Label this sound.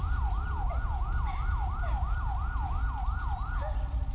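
siren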